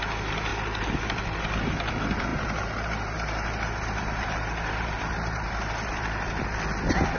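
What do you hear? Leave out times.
Mahindra Arjun 555 DI tractor's diesel engine running steadily under load, driving a Shaktimaan rotavator through the soil.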